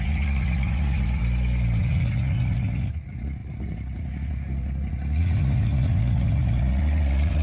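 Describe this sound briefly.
LMC 1500 snowcat's engine running as the tracked machine drives over snow.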